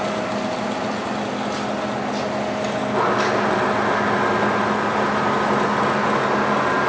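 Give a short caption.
Large TOS SU125 engine lathe running under power, a steady mechanical hum with gear whine from the headstock.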